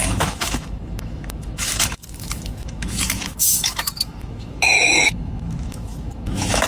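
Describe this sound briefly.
Close-up rustling, crinkling and scraping of paper and plastic fast-food wrappers as the food is handled, with many sharp crackles.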